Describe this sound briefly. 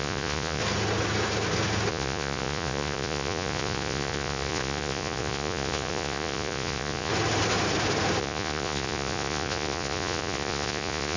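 New Holland TX36 combine harvester threshing wheat, its engine and threshing machinery running steadily and growing gradually louder as it comes closer.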